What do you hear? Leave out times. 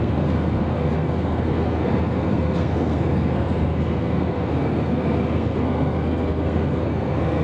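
Airliner cabin noise in cruise flight: the steady drone of the engines and rushing air, heavy at the low end, with a faint thin whine held on top.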